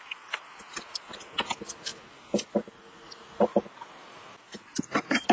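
Irregular metallic clicks and knocks of small engine parts and tools being handled and set down, with a cluster of louder knocks near the end.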